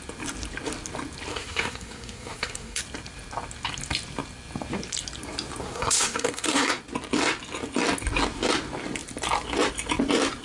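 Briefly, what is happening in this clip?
Close-miked mouth sounds of someone eating fried chicken wing: wet chewing, lip smacks and clicks in an irregular stream.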